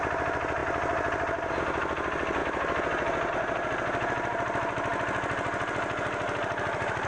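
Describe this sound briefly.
5 hp Kirloskar Varsha single-cylinder diesel engine running steadily with a fast, even beat, driving a 5 kVA alternator.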